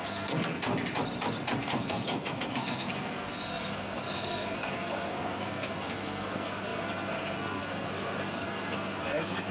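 Electric mechanical bar screen running, its rake drive clattering with a quick run of knocks, about five a second, for two seconds near the start, over a steady machine hum. A few short bird chirps come in about three and a half seconds in.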